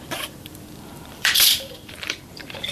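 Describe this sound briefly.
Light clinks of dishes and glassware being handled.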